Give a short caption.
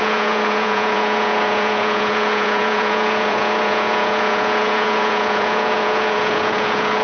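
Powered parachute's engine and propeller running steadily at low throttle.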